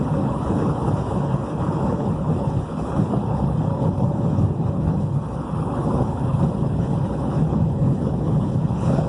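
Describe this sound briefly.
Steady low rumble of a car driving, with engine and tyre noise on rough, patched asphalt heard from inside the cabin.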